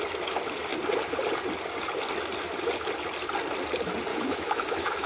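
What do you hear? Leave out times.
Shallow rocky creek trickling and gurgling over stones: a steady wash of running water.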